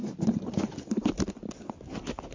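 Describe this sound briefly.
Footsteps and camera handling noise.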